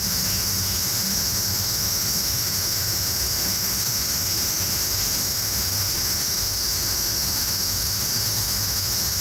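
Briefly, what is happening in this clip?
Lawn sprinkler spraying water over grass, a steady hiss.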